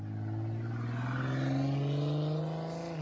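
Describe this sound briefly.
Performance car engines accelerating hard in a run of separate clips, the revs climbing, dropping at each gear change and climbing again.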